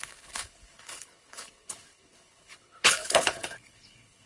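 Split firewood logs knocking and clattering against each other as they are handled and set down: a few light wooden knocks, then a loud cluster of several knocks about three seconds in.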